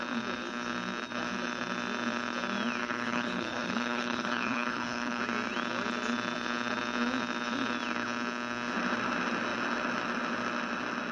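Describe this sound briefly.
Dark droning intro soundtrack: a dense, steady hum over a regular low pulse, with a high tone that dips in pitch and climbs back several times.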